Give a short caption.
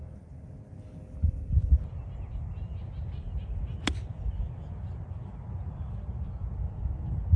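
Golf club strikes on the ball.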